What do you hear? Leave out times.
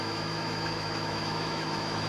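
Kubota tractor's diesel engine running steadily as it works through a flooded rice paddy with a rotary tiller.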